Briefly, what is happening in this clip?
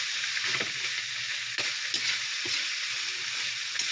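Wild pig meat with peppers and tomato sizzling in a metal wok as it is stirred with a metal utensil: a steady sizzle broken by several sharp clinks and scrapes of metal on the pan.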